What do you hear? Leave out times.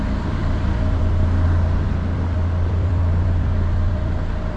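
City road traffic.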